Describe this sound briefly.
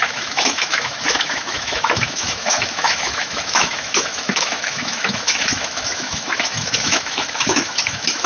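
Hailstones striking hard surfaces in an irregular clatter of sharp hits over a steady hiss.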